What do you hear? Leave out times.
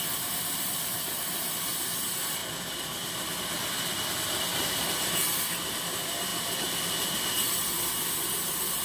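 Band sawmill running, its blade cutting banyan timber: a steady sound strongest in the high range.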